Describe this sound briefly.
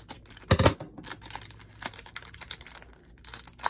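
Scissors snipping open the top of a foil Pokémon booster pack, in scattered short clicks.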